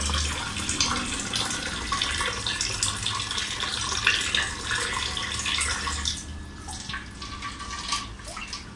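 Water running out of a hose and splashing into a partly filled water tank, with many small spatters. The splashing thins and grows quieter about six seconds in.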